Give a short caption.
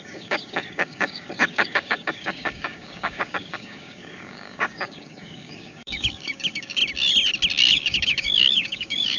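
Northern fulmars cackling: a rapid run of harsh, stuttering pulses.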